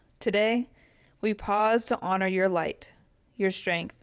Speech > Solo speech
Poetic Mother's Day Message – Deep and Emotional
An emotional, poetic Mother's Day voice-over, crafted for deeper, touching projects where you want to leave a lasting impact. Script: "A mother’s heart is a universe of endless love. Today, we pause to honor your light, your strength, and your beautiful soul. Happy Mother’s Day."